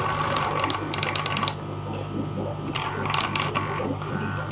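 Vintage Tri-ang OO gauge model diesel locomotive running on track, its small DC motor and gears whirring and clicking in two spells with a pause about two seconds in. It runs unevenly, very sticky: the old motor needs cleaning.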